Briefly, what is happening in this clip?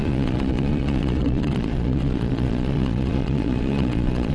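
Tyre and road noise heard inside a car driving on a wet highway, a dense steady rumble.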